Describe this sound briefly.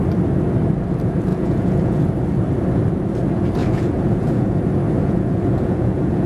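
Steady cabin drone of a Boeing 787-10 airliner in flight: engine and airflow noise heard from a window seat, with a few faint clicks scattered through it.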